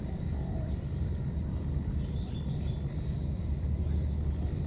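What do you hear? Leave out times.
Outdoor ambience: insects trill steadily in rapid high-pitched pulses over a low, steady rumble.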